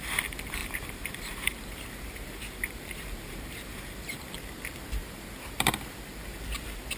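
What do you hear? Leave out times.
Water lapping and trickling against a sit-on-top kayak's hull.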